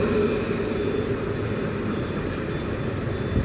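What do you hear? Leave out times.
PKP Intercity electric train running past close alongside the platform: a steady rumble of wheels on rail with a few sharp knocks.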